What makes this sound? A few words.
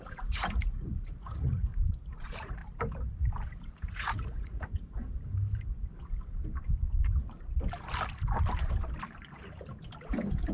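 water lapping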